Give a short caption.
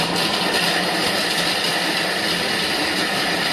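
Bimby (Thermomix) TM6 food processor chopping pieces of salami at speed 7.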